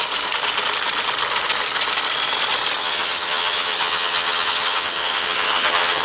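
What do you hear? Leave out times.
18-volt cordless drill motor spinning the 3D printed RC car's plastic gear drivetrain and wheels with no load. It makes a loud mechanical whirring and rattling with a faint whine that rises and falls with the throttle.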